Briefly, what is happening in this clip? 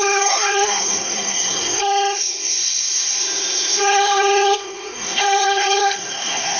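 Electric spindle of a 1325 stone CNC router engraving a pattern into a stone slab: a steady high whine with cutting noise, dipping briefly a few times.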